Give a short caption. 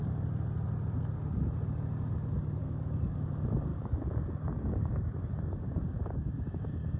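1962 Minneapolis-Moline 4-Star tractor engine running at idle.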